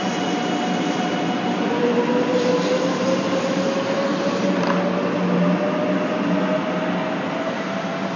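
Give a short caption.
A 500 series Shinkansen train accelerating out of a station past the platform, with its electric traction drive whining.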